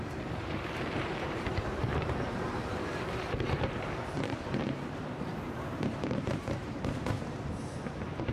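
Aerial fireworks display: many shells bursting and crackling in quick succession, a continuous dense barrage with no pause.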